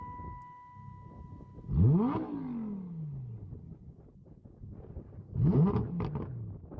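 Lamborghini Huracán Performante's naturally aspirated V10 blipped twice at a standstill, each rev rising sharply and then falling back to a low idle, the first about two seconds in and the second about five and a half seconds in.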